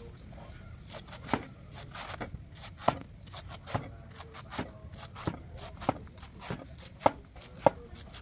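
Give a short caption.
A large knife chopping into the husk of a young coconut.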